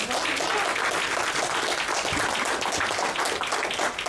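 Audience applauding: dense clapping from many hands.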